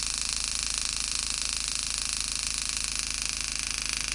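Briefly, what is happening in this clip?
Homemade hand engraving machine's handpiece hammering a 120-degree carbide graver through 304 stainless steel at a rapid, even strike rate, driving a deep cut.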